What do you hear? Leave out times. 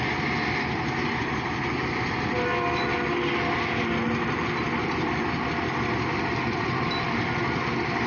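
Heavy diesel engine of a Mitsubishi truck pulling a flatbed trailer running steadily at low speed while it manoeuvres and reverses.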